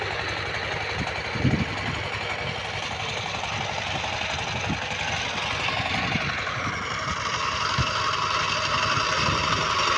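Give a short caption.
The 12-horsepower single-cylinder diesel engine of a two-wheel power tiller running steadily under load while tilling.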